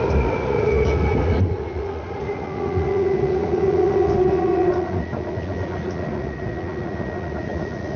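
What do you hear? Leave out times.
Seibu 2000-series electric train, set 2085F, running on the Ikebukuro Line. First a steady motor and gear hum with rumbling rail noise.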